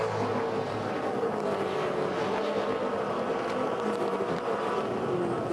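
Holden Commodore V8 Supercar's 5.0-litre V8 engine running at high revs on track, its note easing slowly down in pitch.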